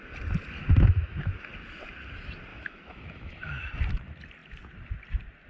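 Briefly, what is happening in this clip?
Sea water sloshing and splashing against a surfboard, heard from a camera mounted just above the waterline.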